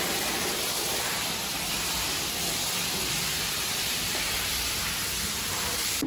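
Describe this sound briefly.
Water jetting from a hose's brass spray nozzle onto a soapy, wet carpet.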